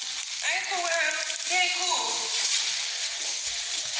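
A high voice in a few short phrases over a steady hiss; the hiss carries on alone for the last second or two.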